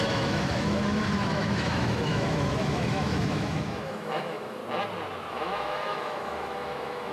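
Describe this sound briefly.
Suzuki Swift slalom car's four-cylinder engine revving hard as it pulls away, the pitch climbing and falling with each gear change. After a cut it is heard faint and far off.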